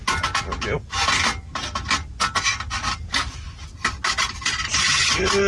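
A Pomoly folding sheet-metal wood stove being handled and fitted together: a run of metal clicks and knocks with scraping between them, the sharpest click near the end.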